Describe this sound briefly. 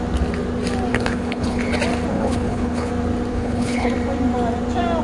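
Forest ambience.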